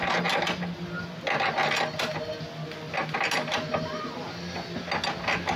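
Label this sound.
rooster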